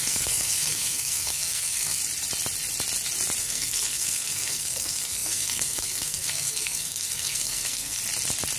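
Pointed gourd pieces and whole spices sizzling steadily in hot mustard oil in a kadai, stirred with a wooden spatula that gives faint scrapes and taps against the pan.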